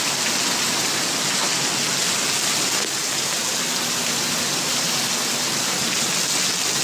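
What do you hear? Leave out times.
Heavy rain pouring down in a steady hiss.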